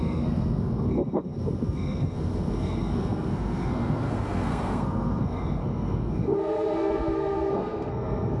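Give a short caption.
Steady rumble of traffic and wind on a bridge walkway.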